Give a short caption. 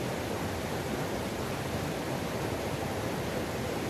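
River Nevis pouring over a small rocky cascade into a pool: a steady, unbroken rush of water.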